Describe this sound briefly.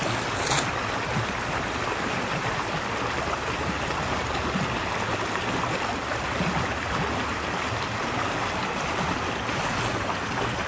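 Beaver-dam runoff running as a shallow creek over rocks, a steady rush and babble of water.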